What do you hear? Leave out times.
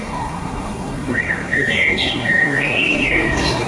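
A blackbird singing faintly in two separate phrases of fluting, warbling notes.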